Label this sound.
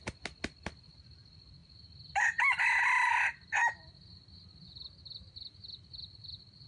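rooster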